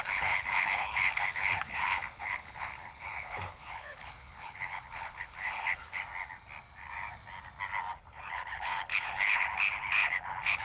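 A flock of greater flamingos keeping up a dense chatter of short, overlapping calls, louder near the end.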